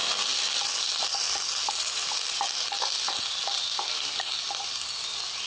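Chopped onions hitting hot oil in a pan, breaking into a loud sizzle at once; the hiss eases off slowly, with scattered small pops and crackles of frying.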